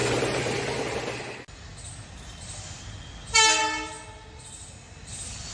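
A loud train sound with a steady low hum that cuts off abruptly about one and a half seconds in, then a short blast of a diesel locomotive's multi-tone air horn, a little over half a second long, around the middle, over quiet outdoor background.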